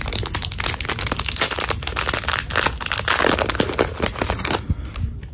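A stack of photocards being unwrapped by hand, its thin plastic wrapping crinkling and tearing in a dense run of crackles that dies away about four and a half seconds in.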